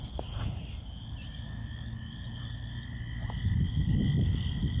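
Steady high-pitched chorus of calling frogs in the background. A low rumbling noise swells up about three-quarters of the way through and is the loudest sound.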